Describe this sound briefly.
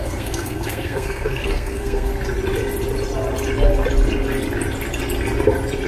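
Kitchen tap running a steady thin stream of water into a plastic bowl in a stainless steel sink, with a few small drips and clicks.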